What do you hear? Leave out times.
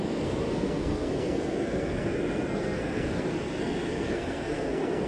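Ocean surf breaking and washing up a sandy beach in a steady rush, with wind buffeting the microphone.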